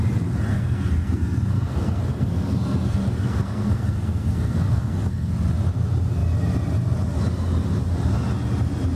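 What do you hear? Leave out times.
Amusement-park train running, heard from aboard as a loud, steady low rumble.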